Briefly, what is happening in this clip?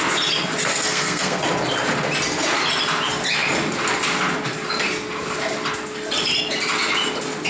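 Caged canaries giving short, scattered chirps and call notes, with rustling, flutters and scrabbling as they shift about on the perches and wire. A faint steady hum sits underneath.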